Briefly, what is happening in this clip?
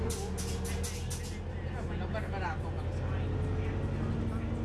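City bus running, heard from inside the passenger cabin: a steady engine hum whose pitch steps up and down as the bus changes speed, over constant road noise.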